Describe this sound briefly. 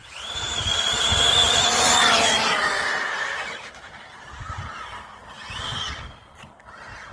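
Arrma Infraction 6S RC car's brushless motor and drivetrain whining under hard throttle, all four tyres spinning on the damp road with a hiss of spray.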